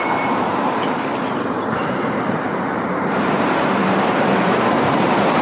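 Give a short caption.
Two-car Hong Kong MTR Light Rail train approaching and pulling into the stop: the steady rolling rumble of its wheels on the rails and its running gear, growing louder as it nears.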